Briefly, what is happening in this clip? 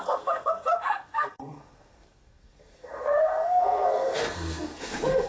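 A girl laughing in quick, repeated bursts, two bouts with a short pause between them.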